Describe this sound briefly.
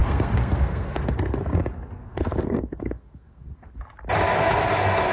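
HO scale model trains running along the track: the small electric motors whirring and the metal wheels clicking over the rails.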